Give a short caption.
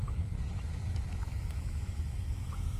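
Twinstar RC plane's twin electric motors giving a faint steady high whine as it flies low, under a loud, steady low rumble of wind on the microphone.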